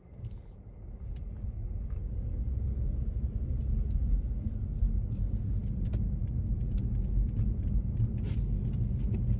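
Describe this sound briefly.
Car cabin road noise while driving on snowy, slushy city streets.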